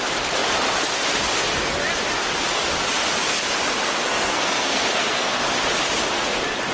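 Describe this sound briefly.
Ocean surf and choppy waves with wind buffeting the microphone: a steady rushing wash.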